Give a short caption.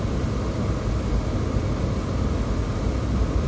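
Steady low rumble of a car driving, with engine and tyre road noise.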